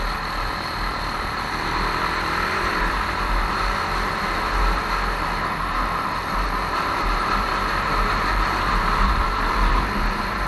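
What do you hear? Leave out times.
Motorcycle engine running at low road speed, heard from the bike itself along with road noise, its level rising and falling a little with the throttle.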